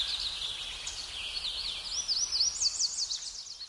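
Songbirds chirping in a steady run of quick rising and falling notes over a faint low rumble, fading out near the end.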